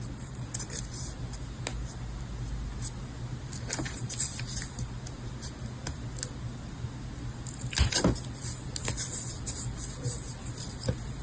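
Small scissors snipping the edge of a leather cutout: faint, scattered snips, the loudest a quick pair about two-thirds of the way in.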